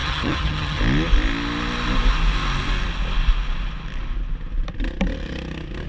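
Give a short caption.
Motocross bike engine heard from the rider's helmet, revving up hard and backing off again and again.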